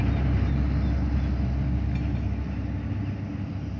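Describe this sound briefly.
A rail track maintenance truck's diesel engine running as it hauls a loaded flat wagon along the track, a steady low rumble fading as the train moves away.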